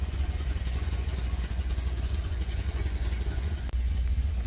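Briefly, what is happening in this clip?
1970 Plymouth Barracuda's 440 cubic-inch Six Barrel V8, with three two-barrel carburetors, running at idle: a steady deep rumble.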